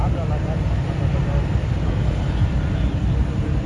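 Steady low rumble, with faint, indistinct voices talking at a distance in the first moments.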